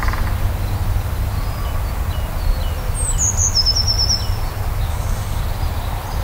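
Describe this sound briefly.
Open-air wetland ambience under a steady low rumble.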